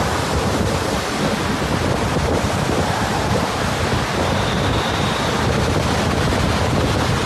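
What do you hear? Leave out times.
Steady, loud road and engine noise of traffic echoing inside a rock road tunnel.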